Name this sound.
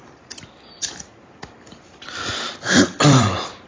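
throat clearing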